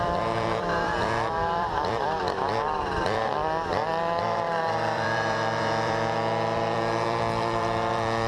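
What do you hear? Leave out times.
Vintage racing go-karts' two-stroke engines running flat out in a close pack.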